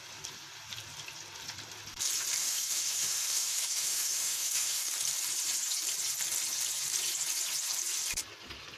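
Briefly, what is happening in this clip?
Arrowroot-coated mushroom pieces deep-frying in hot oil.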